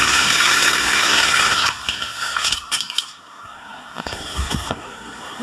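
Battery-powered toy train's motor and gears whirring steadily, cutting off suddenly about two seconds in; after that, a few sharp plastic clicks and clatters of the toy engines and track.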